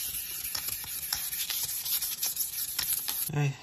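Fine 1500-grit wet sandpaper rubbed by hand over the aluminium skin of a Muzzy motorcycle silencer: a steady scratchy hiss with a few sharp clicks, stopping abruptly near the end.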